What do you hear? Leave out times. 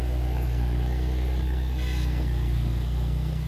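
Road traffic.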